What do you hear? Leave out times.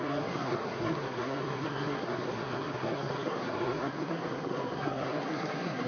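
Tank driving along a dirt track, its engine and tracks running with a steady clattering drone, heard close up from on top of the hull.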